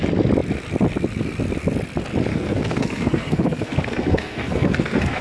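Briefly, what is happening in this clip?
Mountain bike riding down a dirt forest trail: a steady rush of tyre and riding noise with many small knocks and rattles from the bike over bumps and roots.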